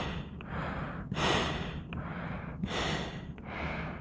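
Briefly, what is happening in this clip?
A man breathing out hard through a silicone half-mask respirator.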